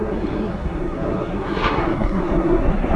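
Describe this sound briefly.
Korean Air Airbus A330 twin-engine jet passing low overhead on approach with its landing gear down.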